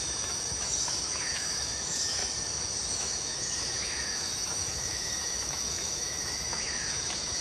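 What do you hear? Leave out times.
Night-time rainforest insect chorus: steady, high-pitched trilling from many insects.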